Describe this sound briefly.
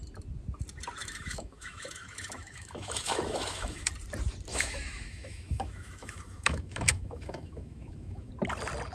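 Small waves lapping against the hull of a bass boat, over a low rumble, with scattered clicks and knocks throughout.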